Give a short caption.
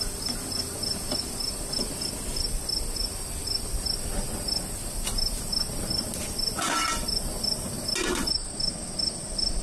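Crickets chirping in a steady, even rhythm, with a constant high insect drone behind them. Now and then comes a sharp knock or clink of a ladle against a metal pot.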